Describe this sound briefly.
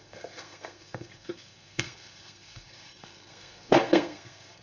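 Hands and a wooden rolling pin working shortcrust dough on a floured worktop: scattered soft taps, pats and knocks.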